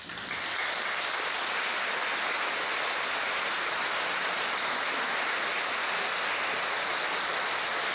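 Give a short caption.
Audience applauding in a concert hall.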